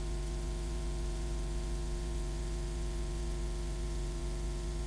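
Steady electrical mains-type hum with hiss, with no commentary or crowd: the broadcast audio has dropped out in a signal glitch of the recorded TV feed.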